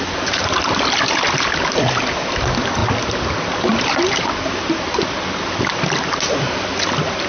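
Water sloshing and splashing as a freshly cut bamboo tube is rinsed out in a stream, with a few short knocks, over the steady run of the stream.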